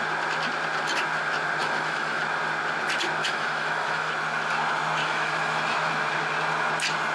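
Celeritas high-speed 3D printer running a print of a small test cube at 50K acceleration: a steady whir of its stepper motors and moving print head with a low hum. A few short clicks come about three seconds in, and one sharp click near the end.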